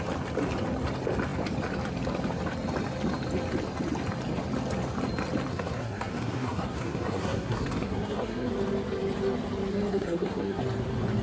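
Water bubbling and splashing steadily in an indoor aquarium display pool, the circulating flow of its pump. Steady low tones join in and grow stronger about seven and a half seconds in.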